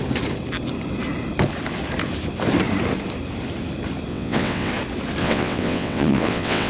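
Rummaging through trash in a dumpster: plastic garbage bags and cardboard boxes rustling and crinkling, with scattered sharp knocks and clicks, and the rustling getting busier about halfway through.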